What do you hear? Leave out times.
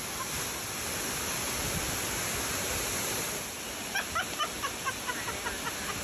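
Steady rush of waterfalls.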